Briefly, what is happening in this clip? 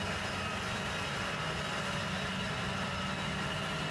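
Heavy diesel engines of a Liebherr 984 hydraulic shovel excavator and a Terex TR100 dump truck running steadily through a dig-and-swing cycle, with steady high-pitched hydraulic whining over the low engine drone.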